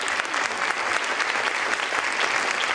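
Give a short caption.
Audience applauding.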